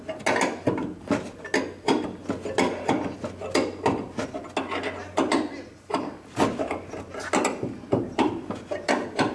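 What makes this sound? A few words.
aircraft wing skin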